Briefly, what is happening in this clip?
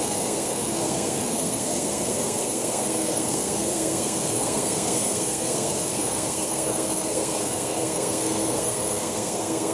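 JetCat PHT2 model turboshaft turbine running steadily in a scale Alouette II RC helicopter: a continuous rushing noise with a thin, very high whine that wavers slightly.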